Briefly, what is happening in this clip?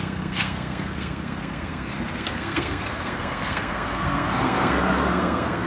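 Road traffic crossing a railway level crossing.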